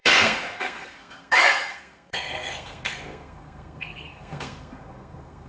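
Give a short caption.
A fork clinking and scraping on a ceramic plate while eating crepes topped with ice cream.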